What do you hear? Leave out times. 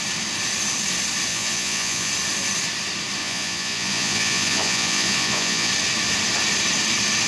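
Horizontal band sawmill running, its band saw blade cutting lengthwise through a log on the carriage.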